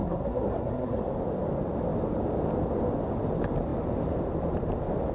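Wind rushing over the microphone of a bicycle-mounted camera while riding, mixed with the steady rumble of road traffic, with a couple of faint ticks.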